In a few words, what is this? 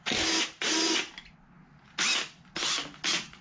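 power driver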